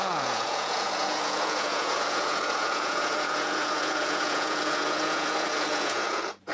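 Electric mixer grinder's motor running at speed, its blade crushing fresh ginger with a little water in a stainless steel jar. It is run in pulses: about 6.5 seconds in it cuts out for a moment and starts again, a second burst of the on-off use that keeps the motor from overworking.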